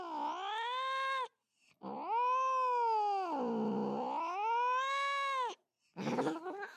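Domestic cat yowling: a long drawn-out yowl that dips and rises in pitch and breaks off about a second in, then a second, longer yowl that sags low in the middle and climbs again, then a short, rougher cry near the end.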